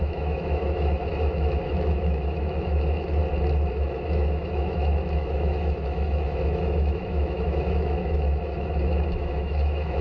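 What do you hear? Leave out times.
Wind buffeting the microphone of a camera on a road bike's handlebars while riding at speed: a loud, steady low rumble, with tyre noise from the asphalt.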